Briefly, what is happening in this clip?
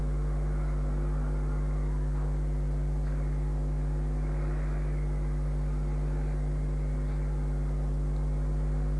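Steady electrical hum on the recording's sound track, unchanging throughout.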